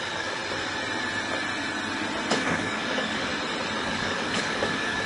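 ILIFE T20s robot vacuum-mop running as it mops a tile floor: a steady fan and brush hum with a faint high whine, and a light click about two seconds in.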